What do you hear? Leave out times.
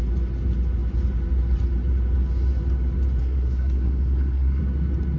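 Inside the cabin of a Boeing 737-800 taxiing: the steady drone of its CFM56-7B engines over a deep rumble of the airframe rolling.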